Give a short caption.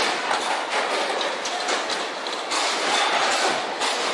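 Automatic folder gluer for corrugated carton boxes running: a steady loud clatter of its belts and rollers with many quick knocks as cardboard blanks pass through.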